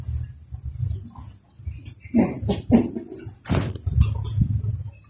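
Small birds chirping in short high notes, about two a second, with a few louder, lower squeaky calls about halfway through and a brief scratchy rustle just after.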